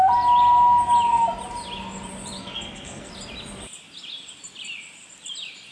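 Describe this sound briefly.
Wild birds chirping in a quick, repeated chorus of short high notes.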